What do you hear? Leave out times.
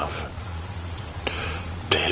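A man whispering, in three short spells, over a steady low hum.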